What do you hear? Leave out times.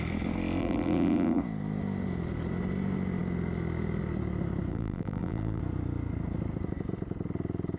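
Kawasaki KX250F motocross bike's single-cylinder four-stroke engine under way, revving up and down with the throttle.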